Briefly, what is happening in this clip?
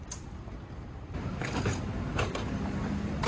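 City street traffic noise, a steady low rumble of passing cars and buses.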